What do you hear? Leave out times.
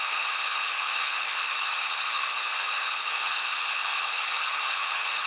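CO2 laser cutter running steadily as it cuts acrylic sheet, a full machine hum with steady tones.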